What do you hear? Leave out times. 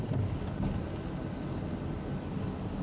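Car running along at low speed, heard from inside the cabin with the windows down.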